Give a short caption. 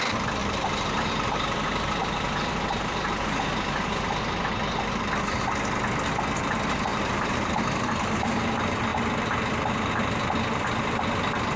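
Scania coach's diesel engine idling steadily.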